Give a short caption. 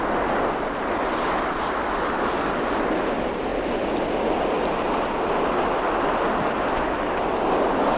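Steady wind noise rushing over open ground, even and unbroken throughout.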